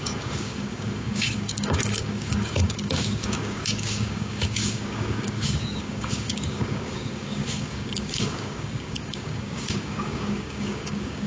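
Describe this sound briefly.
Small, scattered clicks and taps from handling phone parts and small tools.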